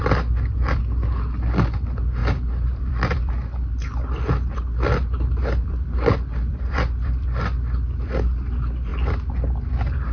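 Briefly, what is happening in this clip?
A person biting and chewing ice close to the microphone.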